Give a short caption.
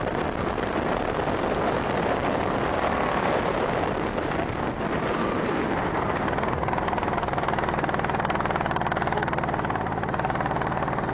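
Go-kart engine running at speed, heard from on board the kart, a continuous loud mechanical noise.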